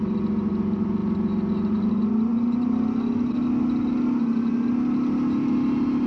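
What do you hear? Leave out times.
Big Bud 16V-747 tractor's Detroit Diesel V16 two-stroke diesel working hard under the load of a wide tillage and seeding train.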